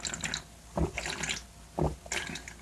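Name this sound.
gulping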